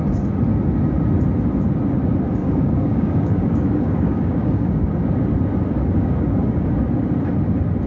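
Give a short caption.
Airbus A321 jet engines at takeoff thrust, heard inside the cabin over the wing.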